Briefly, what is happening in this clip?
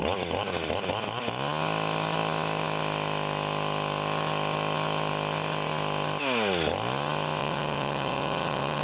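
Tanaka 26cc top-handle two-stroke chainsaw being started and run.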